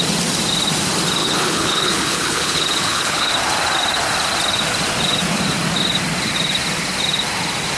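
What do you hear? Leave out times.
Forest ambience.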